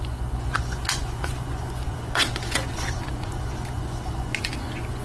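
Small plastic clicks and snaps from a Nokia Surge phone's back cover being unclipped and its battery handled: a scatter of short sharp clicks, the loudest about two seconds in.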